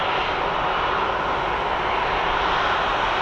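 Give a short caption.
Airbus A330-300's Rolls-Royce Trent 700 turbofans running steadily as the airliner taxis past.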